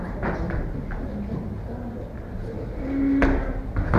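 Bare feet thumping and landing on foam floor mats as children perform jumping kicks: several short thumps in the first second or so, then a louder sharp smack about three and a half seconds in, just after a brief held vocal sound.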